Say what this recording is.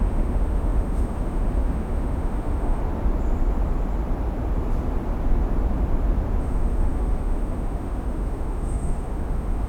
Soundscapes > Nature
Redwoods Ambience with Birds and Distant Ocean Waves Crashing
Ambient Environment with birds, insects, and distant ocean waves crashing recorded in the redwoods coast of northern california recorded on a Tascam D-05 field recorder
Environment, Canyon, River